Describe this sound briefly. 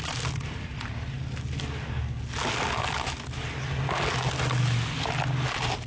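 Hands squeezing and crumbling dry, gritty sand-cement crumbs and powder in a plastic tub, a crunching, rustling grind.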